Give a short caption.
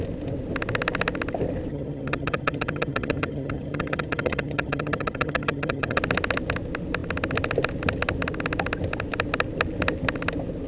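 Small outboard motor running steadily at low speed, a constant drone with a rough hiss over it.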